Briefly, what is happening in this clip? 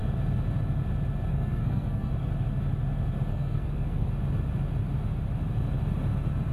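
Helicopter cabin noise in flight: a steady, unbroken low drone from the rotor and engine, with faint steady high tones above it.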